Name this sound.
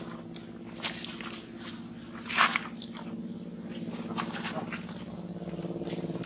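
leaf rustling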